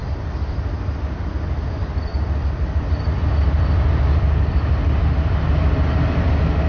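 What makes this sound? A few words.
freight train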